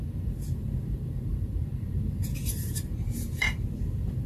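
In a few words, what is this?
room tone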